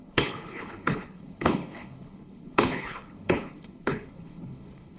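A metal spoon knocking against the sides of a metal baking pan while spreading a soft ricotta and spinach filling: six sharp knocks, each ringing briefly, spread over about four seconds.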